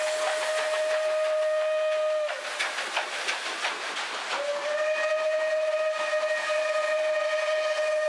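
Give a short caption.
Steam locomotive whistle blowing three long blasts on one steady note.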